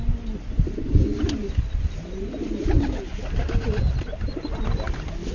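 Domestic pigeons cooing: several low coos that rise and fall in pitch, over a low rumble.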